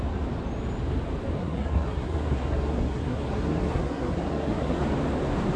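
Steady rushing of water in a river-rapids ride channel around a round raft, with a low rumble of wind on the microphone.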